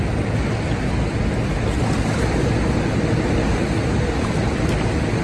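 Steady low rushing of river water flowing below a hydroelectric dam, unbroken throughout.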